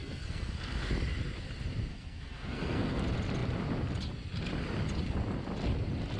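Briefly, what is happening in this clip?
Wind rushing over the action-camera microphone and the tyres of a downhill mountain bike rolling fast on a dry, packed-dirt trail, with scattered clicks and rattles from the bike and loose stones.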